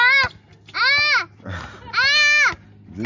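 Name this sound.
basketball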